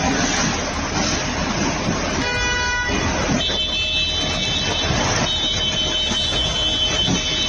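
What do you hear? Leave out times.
Landslide rock and debris crashing down onto a road tunnel entrance, a steady rushing noise, with a vehicle horn sounding.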